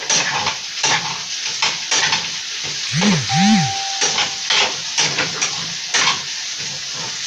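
Ground pork and potatoes sizzling in a frying pan on a gas stove, stirred with a utensil that clicks and scrapes against the pan many times. About three seconds in, a short low sound rises and falls twice.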